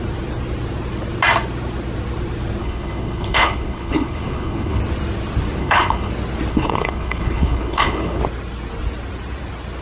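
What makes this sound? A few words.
wooden automaton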